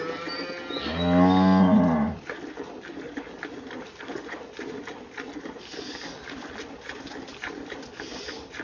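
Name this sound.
cow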